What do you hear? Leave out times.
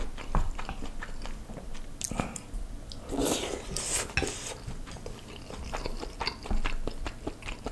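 Close-miked eating: a person chewing and biting braised kimchi, pork belly and noodles, with many small wet clicks and crunches.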